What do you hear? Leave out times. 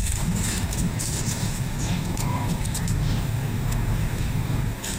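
A small knife peeling garlic cloves.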